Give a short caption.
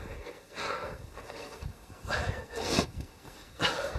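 A person breathing hard from the effort of climbing over rocks, about five loud breaths spaced through the moment.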